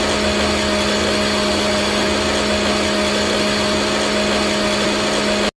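Small electric motor of a miniature homemade juicer running steadily, turning the juicer through a belt and pulley with a steady whir and hum. The sound cuts off abruptly near the end.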